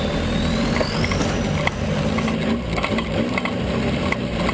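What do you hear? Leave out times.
Off-road trial 4x4 prototype's engine revving under load as it crawls up a steep muddy slope, the revs rising and falling.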